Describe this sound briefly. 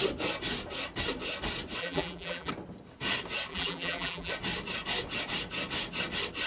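A hand file rasping back and forth across a buffalo horn walking-stick handle held in a vise, taking horn away to close a gap in the fit.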